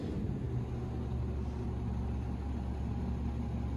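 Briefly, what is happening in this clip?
Rear-loader garbage truck's diesel engine running, its pitch rising and falling as it pulls along.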